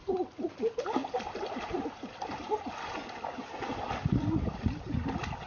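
Water splashing and trickling, in many short irregular splashes, with a sharp click right at the start.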